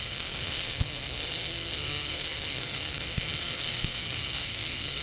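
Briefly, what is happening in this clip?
MIG welding arc from a Tenya Smartmig 265 welder: a steady hissing crackle over a low hum.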